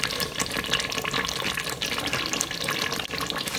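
Wet splashing and dripping as shredded fumbwa leaves are handled in a bowl of water, over a steady fine crackle from the thick peanut sauce simmering in its pot.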